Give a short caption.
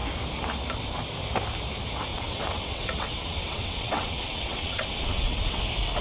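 Loud chorus of crickets: a steady high-pitched buzz pulsing rapidly and evenly, over a low rumble of wind on the microphone.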